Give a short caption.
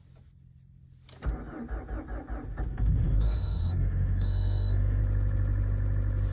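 Engines cold-started in deep frost. First a 1991 VW Passat B3's 1.8 single-point-injection engine runs at cold idle.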